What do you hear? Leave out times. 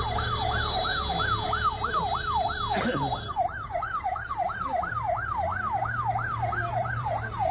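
Police vehicle siren on a fast yelp.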